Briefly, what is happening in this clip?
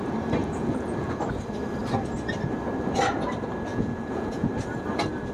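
Indian Railways express passenger coach running on the rails just after pulling out of a station: a steady rumble with irregular wheel clicks over rail joints.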